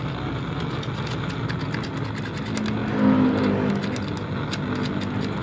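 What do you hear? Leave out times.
Blowtorch burning steadily against an alternator rectifier plate, melting the solder of the old diodes.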